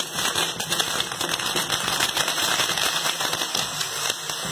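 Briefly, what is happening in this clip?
Castillo fireworks tower going off: dense, rapid crackling of firecrackers and burning pyrotechnics.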